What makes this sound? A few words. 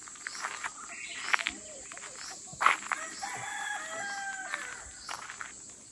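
rooster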